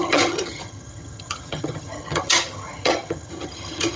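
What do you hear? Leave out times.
Irregular sharp metal clicks and taps.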